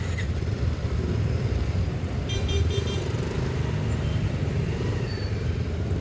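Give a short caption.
Steady low rumble of a motor vehicle on the road.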